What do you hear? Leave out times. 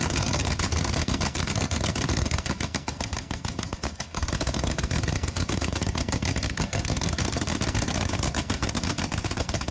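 A line of water-cooled .303 Vickers machine guns firing together in one continuous, overlapping stream of automatic fire.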